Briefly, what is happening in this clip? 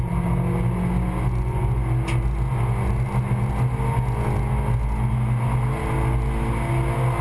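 Suzuki Swift Sport Stage 2 tuned 1.6-litre four-cylinder engine pulling hard on track, heard from inside the cabin.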